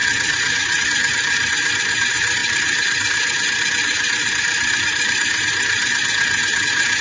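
Small N20 DC gear motor running steadily at speed, turning a magnet assembly through a universal coupling: a constant high-pitched whine and whir.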